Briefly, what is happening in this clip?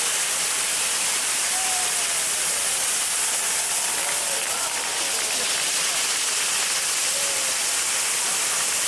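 Maltese ground fireworks (nar tal-art) burning: the spinning firework wheels' spark-jets give a loud, steady rushing hiss.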